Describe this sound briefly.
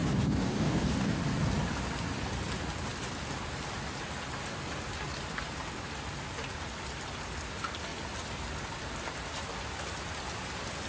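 Heavy rain falling steadily.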